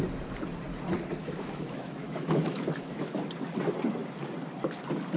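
Small waves slapping irregularly against a boat's hull, with wind rumbling on the microphone.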